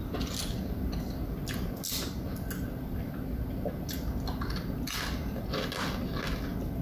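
Eating sounds: scattered sharp crunches and clicks as food is chewed and picked apart by hand, the loudest about one and a half seconds in.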